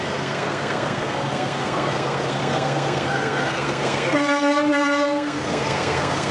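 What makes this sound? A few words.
car horn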